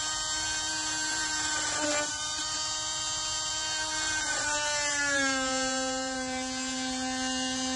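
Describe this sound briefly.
Oscillating multi-tool running with a steady buzzing whine as its blade cuts into a molded plastic cupholder tray.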